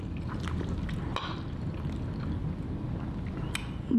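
Close-up wet chewing of a mouthful of ramen noodles, with two sharp clicks, one about one and a half seconds in and one near the end.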